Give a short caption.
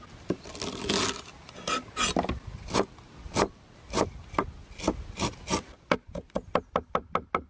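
Hands sprinkling salt over a heap of freshly chopped greens on a wooden board and working them.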